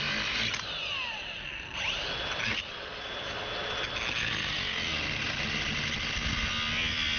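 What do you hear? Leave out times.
Craftsman V20 brushless cordless angle grinder cutting into the steel core of a large transformer.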